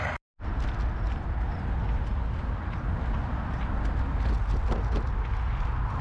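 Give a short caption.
Mountain bike riding a dirt singletrack trail: a steady rush of wind and tyre noise with rattling clicks from the bike.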